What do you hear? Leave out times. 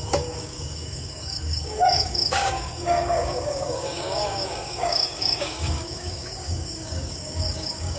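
Crickets chirping in short repeated pulses, with a few sharp clinks of a spoon against a clay pot and a bowl as food is spooned out.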